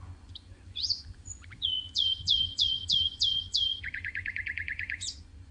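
A songbird singing one phrase: a rising note about half a second in, then about six whistles that each sweep down onto the same steady pitch, then a fast lower trill that ends on a sharp high note.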